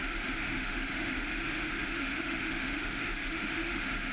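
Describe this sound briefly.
Van's RV-7's 200 hp Lycoming IO-360-A1A, a fuel-injected flat-four, and its propeller running at a steady cruise setting in flight. The result is a loud, even drone with no change in pitch.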